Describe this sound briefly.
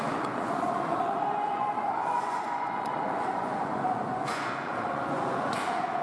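Indoor ice hockey game: skates scraping and carving on the ice, with sharp clacks of sticks and puck, under the steady din of the rink and spectators. A faint held tone wavers in pitch through much of it.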